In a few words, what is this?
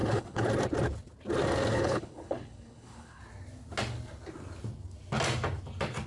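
sewing machine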